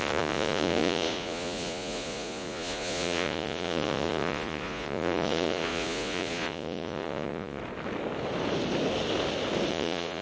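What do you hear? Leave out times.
Wind buffeting a mounted camera's microphone, with skis hissing through snow on a fast downhill run.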